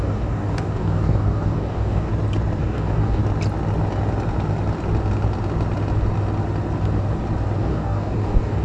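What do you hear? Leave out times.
A steady low machine hum, with a few sharp clinks and knocks of a ladle against a plastic bucket and a glass measuring cup as liquid plastisol is scooped.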